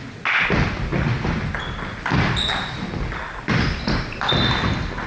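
About five sharp knocks and thuds, roughly a second apart, each trailing off in the hall's echo, with a few short high squeaks.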